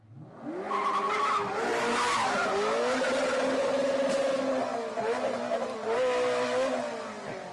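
Sports car engine revving hard while the car slides sideways with its tyres squealing, starting about a second in and easing off near the end.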